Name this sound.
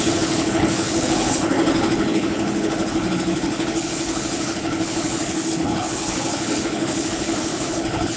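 spray gun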